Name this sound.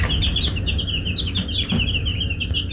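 chick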